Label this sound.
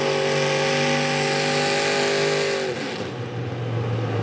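tractor engine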